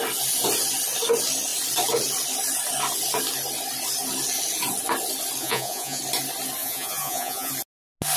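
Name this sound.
stir-frying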